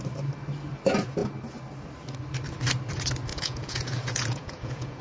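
One sharp knock about a second in, then a couple of seconds of crisp rustling and scraping as brownie batter is scraped from a stainless steel bowl with a spatula and the parchment paper lining the baking tin is handled. A low steady hum runs underneath.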